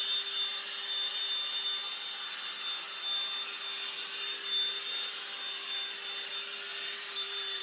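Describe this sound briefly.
Black & Decker DustBuster 14.4 V cordless handheld vacuum running steadily with a high motor whine over its airflow rush.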